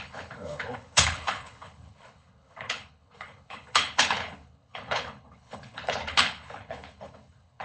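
Wooden boards knocking and clattering against each other and on a table saw's top as they are picked up, shuffled and set down: about a dozen uneven knocks.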